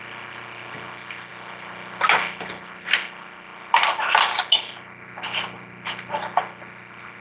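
Small makeup items clicking and clattering as they are handled and set down on a desk: a sharp click a little over one and a half seconds in, a quick cluster of clicks around four to five seconds, then a few lighter taps.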